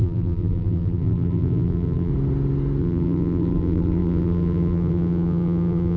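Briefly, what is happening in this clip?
Nissan R32 Skyline GT-R's RB26 straight-six, converted to a big single BorgWarner turbo, heard from inside the cabin while driving.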